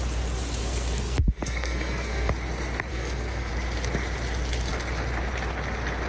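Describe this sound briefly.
Steady heavy rain falling, an even hiss of rain on the car and pavement over a low hum.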